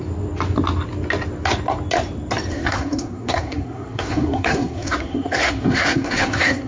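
A metal spoon clinking and scraping in a pan as thick ground ginger chutney is stirred into the tempering, in quick irregular taps that grow denser about halfway through.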